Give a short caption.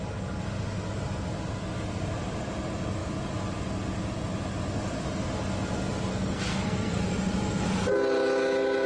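Union Pacific diesel locomotive passing close by with its engine droning steadily.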